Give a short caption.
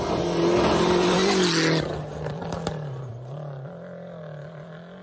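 Rally cars at full throttle.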